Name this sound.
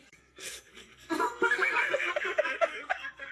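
laughter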